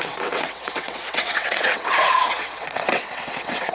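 Cardboard bank box of penny rolls being pulled and torn open by hand: irregular tearing and crinkling of the cardboard.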